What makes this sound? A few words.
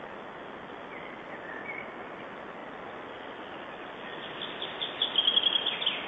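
songbird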